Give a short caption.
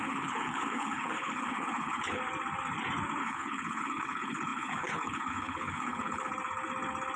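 Diesel engines of a JCB 3DX backhoe loader and a tractor running steadily, with a short sharp metal clank now and then, about eight in all, from the backhoe's bucket and arm as it digs soil and dumps it into the tractor's trolley.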